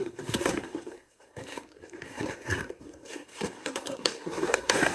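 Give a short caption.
Unboxing a cardboard action-figure box: scissors slit the seal.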